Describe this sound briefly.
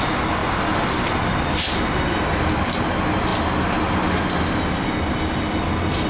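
Inside a city bus on the move: the steady drone of the engine and road noise, with a few sharp clicks or rattles.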